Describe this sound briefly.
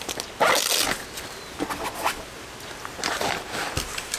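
Camping gear being handled by hand: an irregular string of short rustles and scrapes from a nylon bag and a folding chair, a few of them sharp and loud.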